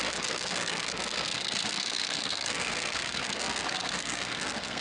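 Four-wheeler (ATV) engine running steadily while riding, with tyre noise from the gravel.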